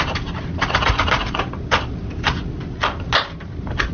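Chef's knife chopping a white onion on a wooden cutting board, the blade tapping the board: a quick run of taps in the first second and a half, then single knocks about every half second, the loudest a little over three seconds in.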